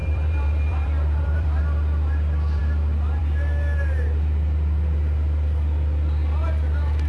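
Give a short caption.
A steady, loud low rumble runs throughout.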